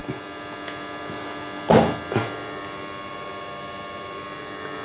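A mixer-grinder jar being handled as its stuck lid, held fast by air trapped inside, is worked open: a sharp knock about two seconds in and a lighter one half a second later, over a faint steady electrical hum.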